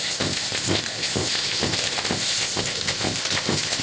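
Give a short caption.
Whole marinated fish sizzling on a wire grill over glowing charcoal: a steady hiss with many small, scattered crackles.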